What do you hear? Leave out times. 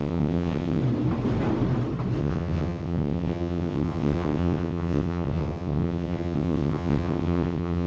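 Hanshin 8000-series electric train pulling out of the station and running past, its wheels clattering over the rail joints.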